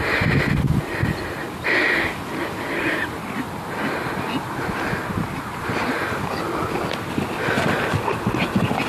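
A pony cantering on grass: faint, soft hoofbeats.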